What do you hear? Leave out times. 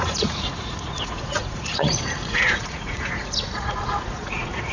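House crows feeding at bowls: scattered sharp taps of beaks pecking against the bowls and a few short, harsh caws.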